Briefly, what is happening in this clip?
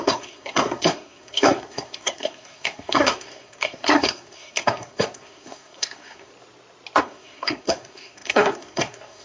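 Irregular metallic clicks and clinks from a handheld hydraulic battery-cable crimper being handled and worked, its steel die head and pump handle knocking and clicking, some in quick runs of clicks.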